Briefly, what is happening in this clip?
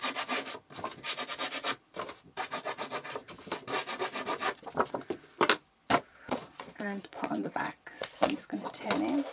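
Scissor blade scraped along the edge of a sheet of paper in many quick, irregular strokes, distressing the edge to give it a worn, frayed look.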